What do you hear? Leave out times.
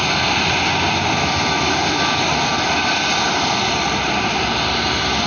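Airbus A320-family twin-jet airliner's engines running at low taxi power as it rolls along the runway.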